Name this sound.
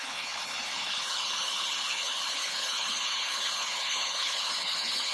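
hair dryer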